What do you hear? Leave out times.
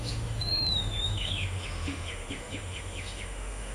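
Oriental magpie robin singing.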